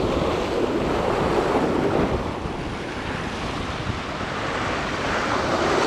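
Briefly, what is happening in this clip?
Ocean surf breaking and washing over the boulders of a rock jetty, a continuous rushing that swells and eases, with wind buffeting the microphone.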